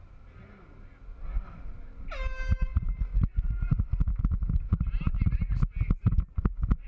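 An air horn blares about two seconds in and is held for about a second. Then dense, loud, irregular low thumping and rattling follows as the camera rides on the moving power-wheels racer.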